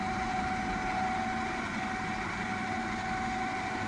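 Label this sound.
electric fishing reel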